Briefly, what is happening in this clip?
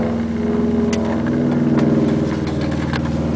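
A steady engine drone whose pitch drifts slightly up and back down, with a few light clicks.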